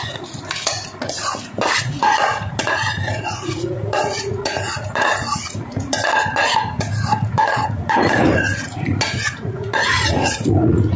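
Metal spoon scraping and knocking against a ceramic bowl as soaked basmati rice is pushed out of it into a pan of hot water, in many irregular scrapes and clinks.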